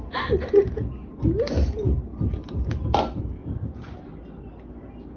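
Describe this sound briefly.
A cat eating from a bowl.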